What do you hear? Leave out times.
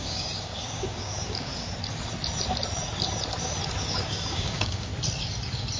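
Birds calling.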